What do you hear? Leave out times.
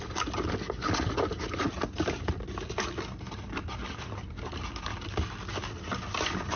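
Cardboard packaging tray rustling, scraping and tearing as a plastic action figure is worked free of it, with irregular small clicks and knocks of hard plastic against the cardboard.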